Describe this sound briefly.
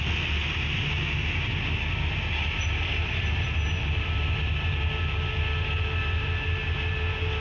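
A train of passenger coaches rolling slowly past, with wheel-on-rail rumble and hiss over a steady low diesel hum.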